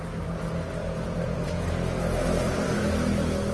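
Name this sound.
vehicle engine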